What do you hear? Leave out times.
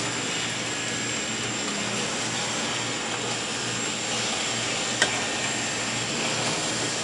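Steady faint whir and hiss of Bachmann N-gauge Peter Witt DCC streetcars running continuously around the track.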